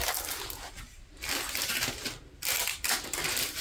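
Plastic packaging crinkling and rustling in several short bursts as items are handled and repacked, with brief pauses about a second in and about two and a half seconds in.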